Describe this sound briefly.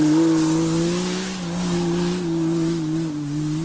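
Engine of a lifted off-road 4x4 on mud tyres working under load as it climbs a muddy slope.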